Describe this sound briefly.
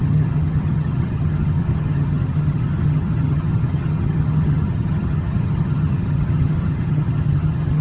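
Steady low rumble of engine and airflow noise inside a Boeing 787-8 Dreamliner's cabin in flight, with a few faint steady hums above it.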